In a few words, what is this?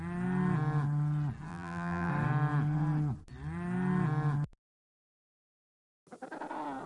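cow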